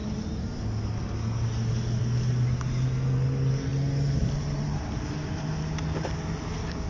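A motor's steady hum with a strong low tone that steps up in pitch about halfway through and again a little later.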